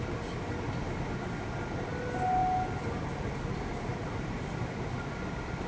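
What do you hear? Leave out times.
Steady rumble of a car driving at highway speed, heard inside the cabin.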